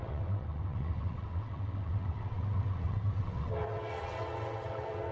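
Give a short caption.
Diesel freight locomotive horn sounding three blasts (a long one, a shorter one.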